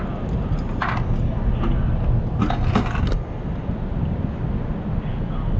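Steady rumble of wind and road noise from a moving motorcycle, with a few short rattling clicks about half a second in and again around two and a half seconds in.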